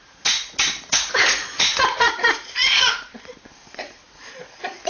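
A young child laughing: a quick run of short, high-pitched bursts from about half a second to three seconds in, then fainter bits of voice.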